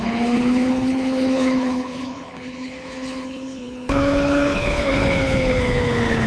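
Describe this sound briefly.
Triumph Street Triple's three-cylinder engine pulling hard along the highway.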